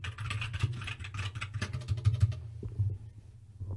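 Typing on a computer keyboard: a quick run of key clicks for about two and a half seconds, then a few scattered keystrokes before it goes quiet near the end.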